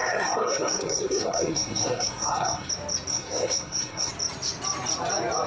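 A steady, high-pitched chirp repeating about four times a second, like a cricket, with a brief murmur of voices near the start.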